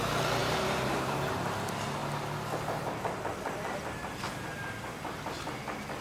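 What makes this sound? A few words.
motor scooter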